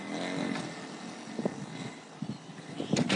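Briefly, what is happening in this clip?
Wooden ladder knocking and clattering as it is handled and moved about on dirt ground.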